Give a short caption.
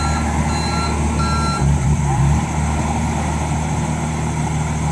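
Komatsu D31EX bulldozer's diesel engine running steadily as the machine travels.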